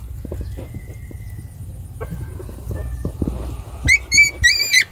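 Newborn puppies squealing: a run of short, high-pitched squeals starting about four seconds in, over soft shuffling and clicking as the puppies and their mother move about the bedding.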